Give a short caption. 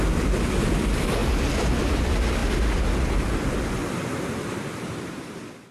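Ocean surf washing and breaking on a rocky shore, a steady rushing noise with a low rumble.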